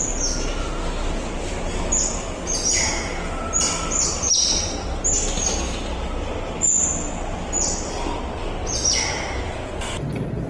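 Otters chirping: a string of about a dozen short, high-pitched squeaks that drop in pitch, irregularly spaced, the loudest about four seconds in.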